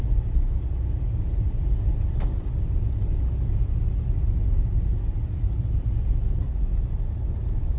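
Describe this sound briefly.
Car driving at low speed, heard from inside the cabin: a steady low rumble of engine and tyre noise with no big changes in pace.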